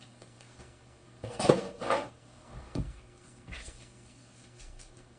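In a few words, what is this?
trading cards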